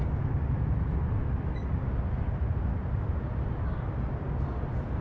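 Steady low rumble of outdoor street background noise picked up by a moving handheld camera, with no distinct events.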